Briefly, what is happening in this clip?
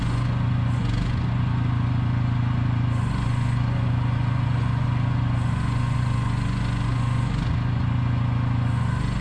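AGT QH12R mini excavator's small engine running steadily as the machine is operated.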